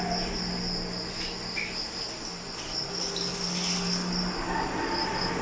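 Steady high-pitched chirring of insects, with a low steady hum underneath.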